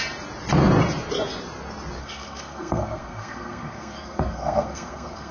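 Kitchen knife cutting through raw taro and knocking on a plastic cutting board: a few irregular chopping knocks, the loudest about half a second in.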